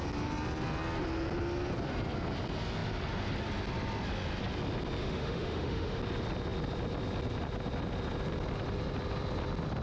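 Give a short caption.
Motorcycle engine running on the move, its pitch rising several times as the bike accelerates, over steady wind and road noise.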